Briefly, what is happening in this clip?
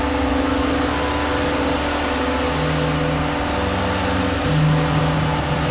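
Tormach PCNC 1100 mill's axis drive motors whining as the table is jogged.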